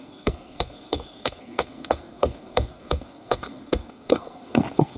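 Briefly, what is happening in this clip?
A wooden baton strikes the spine of a Mora 510 knife, driving its thin 2 mm blade down through short lengths of wet conifer wood to split them.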